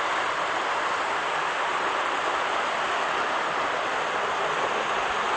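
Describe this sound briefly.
Waterfall rushing steadily as water pours down the rock face.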